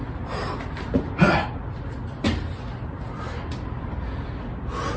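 A man's hard breaths and exhales during a burpee, with a few short thuds in the middle as his hands and feet land on concrete, and another heavy breath near the end.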